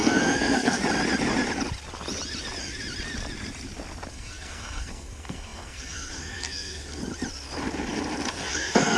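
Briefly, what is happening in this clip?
Traxxas Stampede 2WD RC truck's 14-turn brushed motor on 3S, whining as it speeds up.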